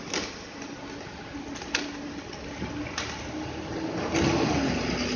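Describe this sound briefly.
City street traffic with a steady engine hum.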